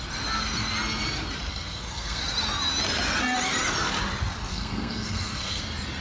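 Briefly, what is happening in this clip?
Several electric RC touring cars with modified-class brushless motors lapping a track.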